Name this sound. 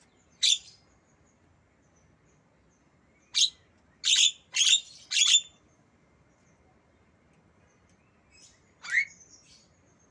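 myna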